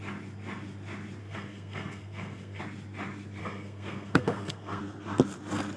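Sharp automatic top-load washing machine in its spin-dry cycle: the motor hums steadily while the turning tub swishes in a rhythm of about three beats a second, with two sharp knocks about four and five seconds in. The tub is running level and balanced, which is why it takes the spin.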